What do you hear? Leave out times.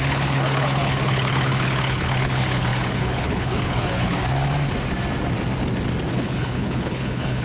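Autocross special race car's engine running at low, steady revs as the car rolls slowly over the dirt track.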